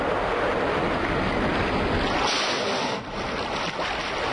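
Steady rushing noise of wind buffeting the microphone over choppy open water, with waves washing. About two seconds in it turns briefly hissier, then dips for a moment.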